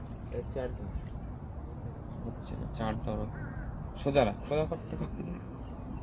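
Steady high-pitched insect chorus droning without a break, over a low rush of wind and water. A voice breaks in briefly a couple of times, about three and four and a half seconds in.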